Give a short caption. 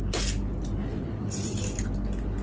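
Eating utensils clinking against a bowl, with wet squishing of noodles being eaten.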